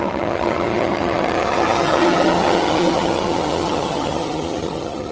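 A pack of NASCAR Cup Series stock cars racing past at full speed, their V8 engines blending into one loud, dense roar. The roar fades over the last few seconds as the pack pulls away down the track.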